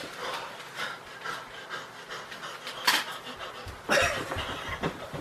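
Two people panting and grunting with effort during a mock sword fight, with a louder vocal outburst just after four seconds in.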